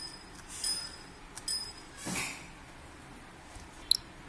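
Plastic laptop keycap being pressed onto its retainer clips and snapping into place: several separate sharp little clicks with a softer knock between them.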